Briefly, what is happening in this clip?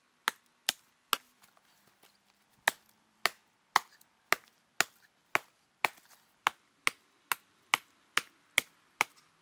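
A valaška shepherd's axe chopping into wood.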